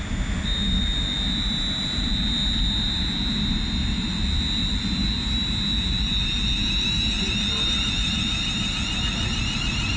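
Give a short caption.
Class 350 Desiro electric multiple-unit train passing on the line. A high electric traction whine rises in pitch over a steady rumble of wheels on rail.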